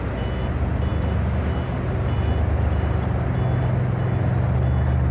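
Steady low diesel drone of a Rhine push boat's engines driving its container barge. It grows a little louder in the second half. A faint high beep repeats about twice a second.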